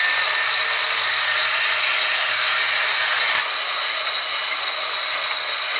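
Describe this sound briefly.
Sawmill band saw ripping a timber plank lengthwise: the loud, steady rushing hiss of the blade in the wood, with a steady high whine running through it.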